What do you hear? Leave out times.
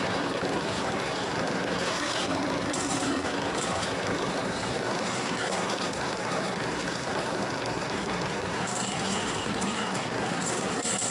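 A hooked fish splashing at the water's surface as it is reeled in beside an aluminium boat.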